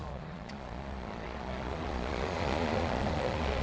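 A motor vehicle's engine running with a steady low rumble, its noise swelling toward the end before it cuts off abruptly.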